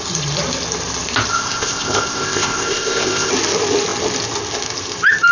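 Onion and ginger-garlic paste sizzling in hot oil in a steel kadai, a steady frying hiss. Near the end comes a short, loud squeak.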